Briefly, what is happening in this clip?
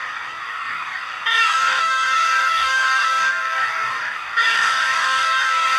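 HO scale SD45T-2 model's LokSound v4 sound decoder playing a multi-chime diesel air horn through its small speaker. Two long blasts.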